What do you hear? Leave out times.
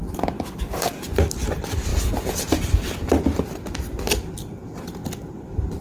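Pocket knife blade slitting packing tape on a cardboard shipping box, with tape tearing and the box being handled and turned over. A few sharp clicks and taps are scattered through it.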